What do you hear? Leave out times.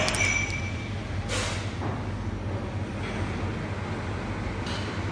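Café room ambience: a steady low hum with a few brief clicks and knocks scattered through it.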